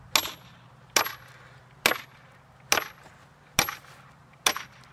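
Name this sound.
splitting wedge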